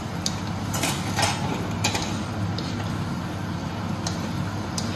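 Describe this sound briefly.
A nylon spatula scraping and knocking against a kadai as the stir-fry is stirred, with a cornflour slurry just added to thicken the sauce. The scrapes and knocks come irregularly over a steady low hum.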